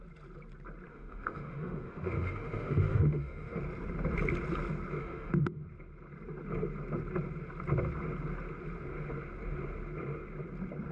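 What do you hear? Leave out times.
Water rushing and splashing along the hull of a Kahele one-person outrigger canoe being paddled through wind-driven chop, with paddle strokes in the water and wind on the microphone.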